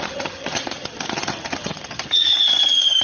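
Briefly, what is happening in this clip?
Fireworks crackling and popping in a rapid, dense stream.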